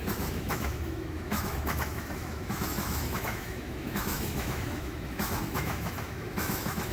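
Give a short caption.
Intermodal freight train's double-stack and trailer cars rolling past at close range: a steady rumble with continuous clatter of steel wheels on the rails, and a few brief high wheel squeals.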